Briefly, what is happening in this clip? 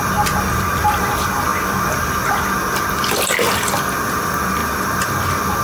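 Water heating in a steel pot on the stove: a steady faint hiss.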